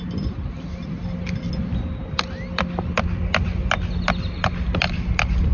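Baitcasting fishing reel clicking in an even rhythm, about three clicks a second, as line is cranked in, over a low steady hum. A brief low thump near the end.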